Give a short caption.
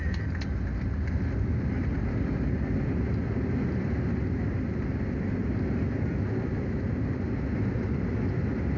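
Cabin noise of a Boeing 737-700 on its landing rollout, with the spoilers deployed.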